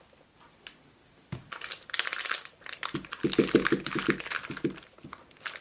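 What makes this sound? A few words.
parchment paper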